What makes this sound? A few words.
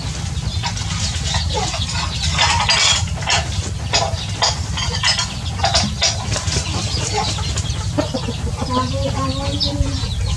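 chicken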